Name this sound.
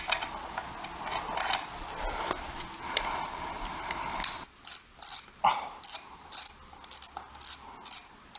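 ratchet wrench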